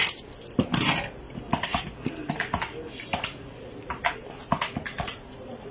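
A set of gold bangles being handled, with scattered light clicks and clinks as the bangles knock against one another and against the fingers.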